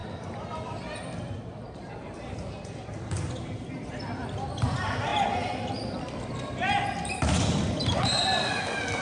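Volleyball being struck during a rally: a few sharp ball hits, the loudest two close together near the end, echoing in a large hall. Players' shouts and crowd voices come up in the second half.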